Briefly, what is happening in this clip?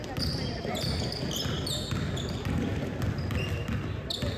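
Basketball game play on a hardwood gym floor: a ball being dribbled with repeated bounces, sneakers squeaking sharply, and players' and spectators' voices in the gym.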